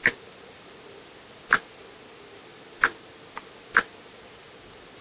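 Touch clicks from a Samsung Galaxy S6 touchscreen as it is tapped through setup screens: four short, sharp clicks about a second apart, with a faint fifth just before the last.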